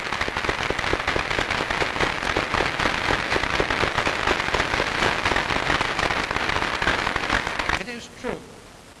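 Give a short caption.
Large banquet audience applauding.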